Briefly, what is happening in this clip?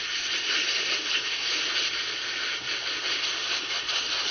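Hose-type dog grooming dryer blowing air through a cone nozzle onto a terrier's wet coat: a steady rushing hiss that swells and eases as the nozzle moves over the dog.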